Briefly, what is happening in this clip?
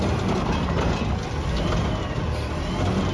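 Automated side-loader garbage truck emptying curbside carts over its running engine, with repeated sharp bangs and air hisses as the arm lifts and shakes the carts.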